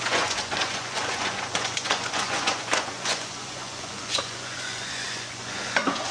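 Mushrooms frying in grease in stovetop skillets: a steady sizzle with scattered crackling pops, and a spoon stirring in a pan about five and a half seconds in.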